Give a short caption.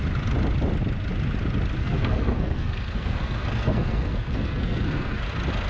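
Wind buffeting the microphone: a loud, continuous low rumble.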